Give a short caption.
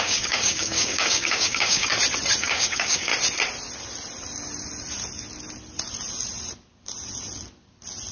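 Pressurised air hissing and crackling out of a leak in an Evinrude 60 HP outboard's lower-unit gearcase, pumped up with a gearcase pressure tester: the gearcase will not hold pressure. The owner thinks the damage came from water freezing in it or from a strike.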